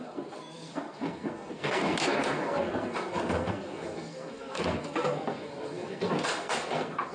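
Rosengart foosball table in play: sharp clacks and knocks as the ball is struck by the men and hits the table walls, the loudest about one and a half seconds in, over background voices.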